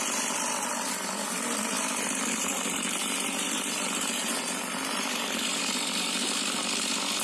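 Chainsaw running steadily.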